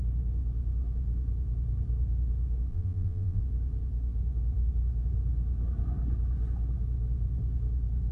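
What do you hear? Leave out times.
Small fishing boat's engine idling with a steady low rumble and hum.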